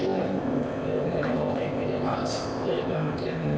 Colosseum-Theater, Essen, Deutschland - Tagungsgeräusche / meeting noises
Die große Vorhalle ist gefüllt mit Ausstellern. Ein Moderator spricht über Batterien von Elektroautos. / The large lobby is filled with exhibitors. A presenter talks about batteries for electric cars.